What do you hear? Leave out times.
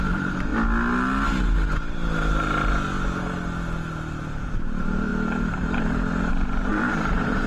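Single-cylinder dual-sport motorcycle engine running while riding, its pitch rising and falling repeatedly with throttle and gear changes.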